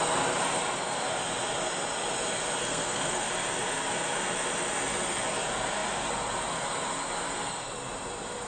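Handheld gas torch on a gas can hissing steadily as its flame heats a copper refrigerant-line joint for brazing, a little quieter near the end.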